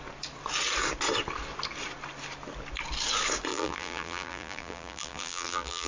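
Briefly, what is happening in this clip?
Biting into and chewing wedges of fresh watermelon close to the microphone: about five crisp bites spread through, with quieter chewing between them.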